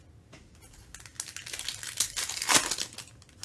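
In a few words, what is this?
card pack wrapper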